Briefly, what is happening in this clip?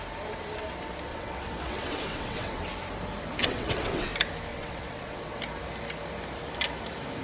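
Scattered light clicks and knocks as rattan-wrapped steel chair frame parts are handled and fitted together, over a faint steady hum.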